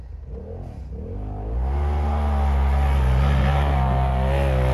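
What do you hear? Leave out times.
Side-by-side UTV engine revving hard in deep snow, its pitch climbing and falling in three long bursts.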